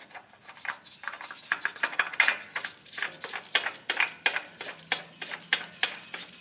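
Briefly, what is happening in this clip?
New Kawasaki spin-on oil filter being threaded by hand onto the engine's filter mount.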